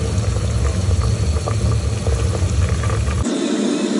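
A pot of haleem ingredients simmering and bubbling steadily in an open pressure cooker, with a few faint ticks. A low rumble under it cuts off abruptly just before the end.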